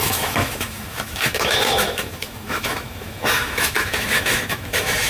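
Scattered light clicks and crinkles from handling crumpled plastic shrink wrap and card packaging.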